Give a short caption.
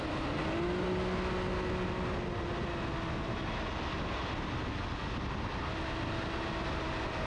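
Side-by-side UTV engine running hard while driving, over a loud steady rush of wind and ground noise.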